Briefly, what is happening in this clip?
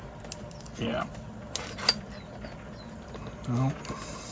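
Light clicks, taps and rattles of a plastic MC4 solar connector housing and small metal pin-removal tools being handled and twisted.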